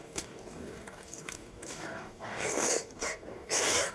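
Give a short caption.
Close-miked eating sounds.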